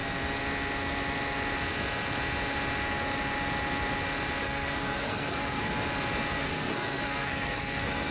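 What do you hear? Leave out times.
Electric motor and propeller of a foam RC model plane at steady cruise throttle, heard from on board: a steady multi-tone whine over a hiss of rushing air.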